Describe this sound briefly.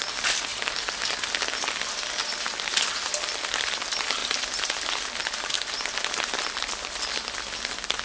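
Steady rain falling, with many individual drops heard hitting close by as small taps over the constant hiss.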